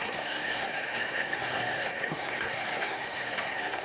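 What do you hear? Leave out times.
A porcupine rattling its quills: a dense, continuous dry clatter of many small clicks, its warning display against a predator close by.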